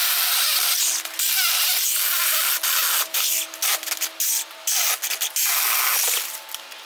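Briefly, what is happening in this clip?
Jeopace 6-inch battery-powered mini pruning chainsaw cutting through woody shrub stems. A steady motor whine runs throughout, with a loud rasping cutting noise that starts and stops several times as the chain bites into the wood.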